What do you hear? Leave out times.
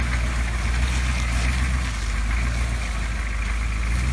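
Engine of a heavily modified 1987 Ford Ranger rock crawler running under load as it climbs over boulders.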